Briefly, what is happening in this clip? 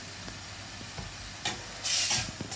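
A metal spatula stirring a frying tomato-and-spice masala in a stainless steel kadai.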